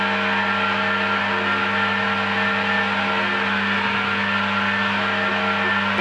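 Vertical milling machine cutting a metal block under coolant spray: a steady hum with several ringing tones over a hiss, which shifts and gets a little louder near the end.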